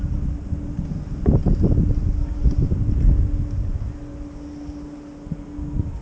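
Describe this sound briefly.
Wind buffeting the microphone while riding an old fixed-grip double chairlift, over a steady low hum from the running lift that drops out now and then.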